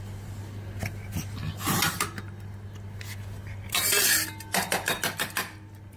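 Tin of tuna clinking and scraping against stainless steel cat-food bowls as the tuna is emptied out: a few clinks about one and a half seconds in, a short scraping rush about three and a half seconds in, then a quick run of about seven sharp clinks.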